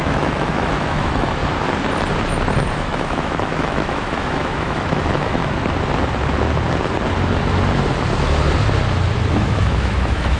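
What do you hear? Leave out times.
Steady, dense rain noise with a motor vehicle's engine running underneath.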